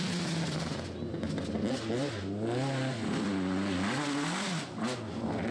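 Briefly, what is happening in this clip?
Rally car engines revving hard.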